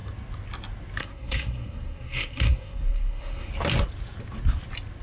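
Small tools clicking and tapping against a circuit board and bench while desoldering with flux-coated solder braid: four sharper clicks spread over a few seconds among fainter ticks.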